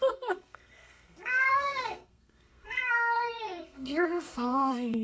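A wet cat in a bathtub meowing over and over: about four long, arching meows with short pauses between them, the last one lower in pitch. The meows come across as words, read as "I'm cold, I'm cold, Mari."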